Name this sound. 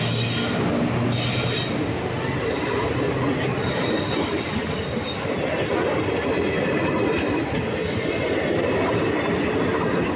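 passing train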